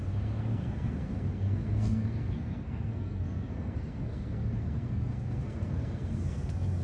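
Steady low rumble of a diesel train running in a station yard.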